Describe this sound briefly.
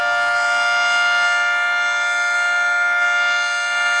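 Federal Signal 3T22 three-tone outdoor warning siren sounding a steady Alert signal: a loud chord of several tones held at constant pitch.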